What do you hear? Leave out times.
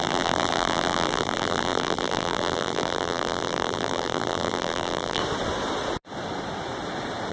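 Mountain river rushing over rocks in white-water rapids, a steady rush of water.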